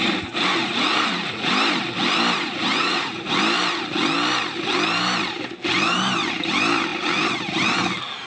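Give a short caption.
Electric hand drill with a metal-cutting bit drilling out a rivet on a washing machine motor's end cover, its motor whine rising and falling in pitch again and again.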